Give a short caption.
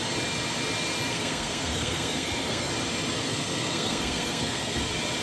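Ridgid 10-gallon stainless steel wet/dry shop vac running steadily while its hose tool sucks along carpeted stair treads, with a few light knocks of the tool on the steps.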